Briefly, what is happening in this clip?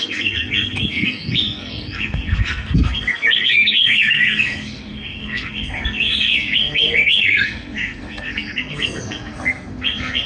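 Caged red-whiskered bulbul singing: bursts of quick chirpy warbles, repeated again and again.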